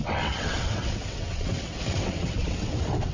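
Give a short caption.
Low rustling and handling noise over a steady hiss, with a few soft knocks.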